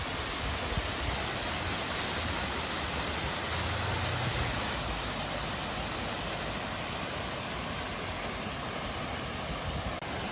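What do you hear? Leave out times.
Water falling down a landscaped rock waterfall and splashing into its pool: a steady, unbroken noise of falling water.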